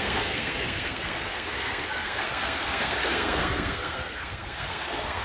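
Sea waves washing onto the beach, a steady surf noise, with wind rumbling on the microphone.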